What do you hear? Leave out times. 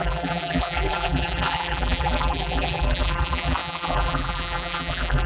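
Soda poured from cans over ice into large plastic cups, fizzing and crackling as it foams up over the ice.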